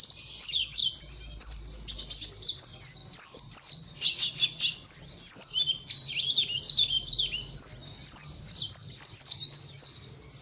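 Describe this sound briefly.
White-eye (pleci) singing.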